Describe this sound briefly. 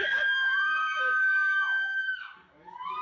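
A woman screaming in shock.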